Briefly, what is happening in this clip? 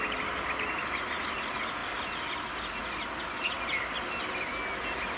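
Many small birds chirping and calling, short scattered chirps over a steady low background hum.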